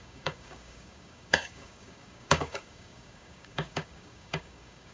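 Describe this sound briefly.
A dozen or so sharp, irregular taps.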